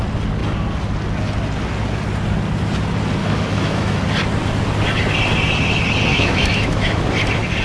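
Waves washing over jetty rocks and wind buffeting the microphone, under the steady hum of a boat engine running in the inlet. From about five seconds in, a high whirring comes and goes.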